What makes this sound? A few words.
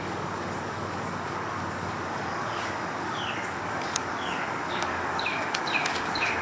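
cardinal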